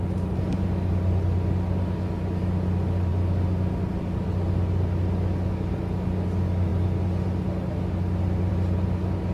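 Docked fishing vessel's diesel machinery running with a steady, even low hum.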